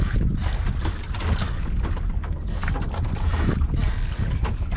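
Wind buffeting the microphone and water slapping against the hull of a small wooden fishing boat, a steady gusty rumble.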